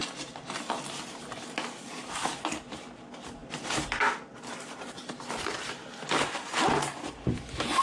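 A power strip being unboxed: its cardboard box handled and tipped, and the strip slid out and set down on a wooden table, making irregular knocks, scrapes and rustles. The knocks come more often and louder in the second half.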